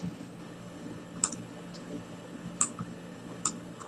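A few faint computer mouse clicks over near-silent room tone, three of them clearer than the rest, about a second apart.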